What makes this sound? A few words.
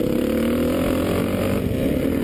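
dirt bike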